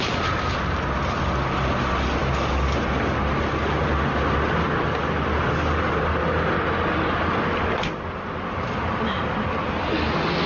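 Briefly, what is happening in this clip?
Steady low rumble of a car driving, heard from inside the cabin.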